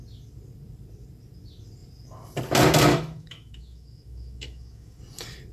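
Handling noise from a coil of copper speaker wire being worked by hand, with one loud, short rustling burst about two and a half seconds in and a few light clicks after it.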